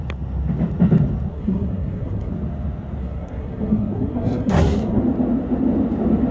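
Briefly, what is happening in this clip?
Keikyu electric train pulling out of a station and gathering speed, heard from inside the carriage. The traction motors whine upward in pitch as it accelerates, and the running rumble grows louder, with sharp clacks of the wheels over rail joints and points.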